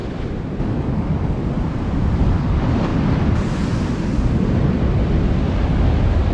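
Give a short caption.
Ocean surf breaking and washing up a sandy beach, with wind rumbling on the microphone.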